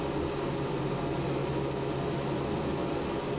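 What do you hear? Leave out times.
Steady mechanical hum and whir, like a running machine.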